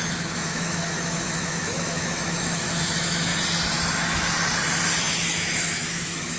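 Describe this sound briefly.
Running SZ stranding and sheathing line for cable.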